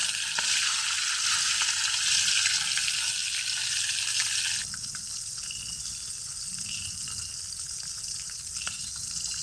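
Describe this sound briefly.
Fish frying in hot oil in a wok, a steady sizzle throughout.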